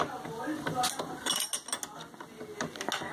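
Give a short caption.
Scattered metal clicks and clinks as an open-end wrench is fitted onto a reloading press's powder-measure lock nut and worked to tighten it. The nut had worked loose and left the powder measure wobbling.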